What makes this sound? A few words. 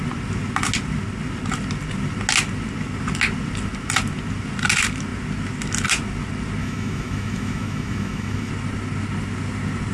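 dog chewing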